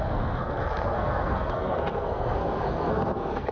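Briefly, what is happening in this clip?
Skateboard wheels rolling over smooth concrete, a steady rumbling roar mixed with wind buffeting the microphone as the board carrying it rides along.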